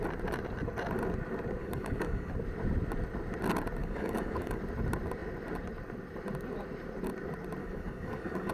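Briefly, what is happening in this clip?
A dog sled running over a packed snow trail, heard from a camera on the sled: a steady scraping noise from the runners, with knocks and rattles as the sled bumps along.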